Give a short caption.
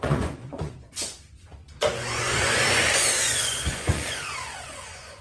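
A few scattered knocks of handling.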